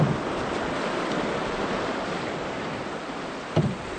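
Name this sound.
whitewater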